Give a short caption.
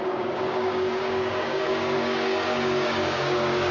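Pro stock four-wheel-drive pulling truck's engine at full throttle under the load of a pulling sled.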